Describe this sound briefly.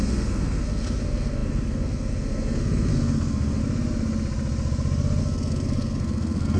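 Suzuki V-Strom DL650 motorcycle's V-twin engine running at low speed in traffic.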